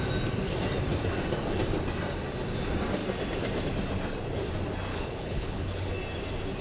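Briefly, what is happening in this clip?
Norfolk Southern double-stack container train's well cars rolling past: a steady rumble and rattle of wheels on the rails.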